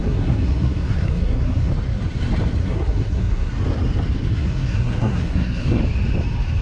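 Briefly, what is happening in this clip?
Wind buffeting the microphone of a camera on a moving bicycle: a steady, heavy low rumble.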